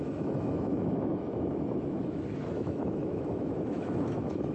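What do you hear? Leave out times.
Motorbike riding along an open road: steady engine, tyre and wind noise.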